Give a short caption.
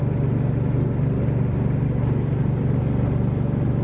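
Engine of an amusement-park antique ride car running steadily at cruising speed, a constant low drone.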